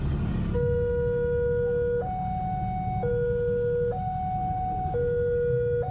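Railway level-crossing warning alarm sounding its two-tone signal: a lower and a higher tone alternating about once a second, starting about half a second in. The alarm warns of an approaching train while the barrier arm lowers. Motorcycle and traffic rumble runs underneath.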